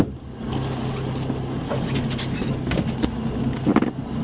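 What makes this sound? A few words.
locker lid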